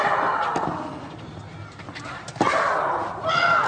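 A woman tennis player's loud vocal grunt as she strikes the ball, heard twice about two and a half seconds apart. Each grunt starts with the sharp crack of the hit and falls in pitch.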